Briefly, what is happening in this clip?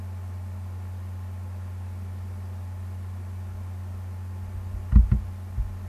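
Steady low electrical hum picked up by a computer recording microphone.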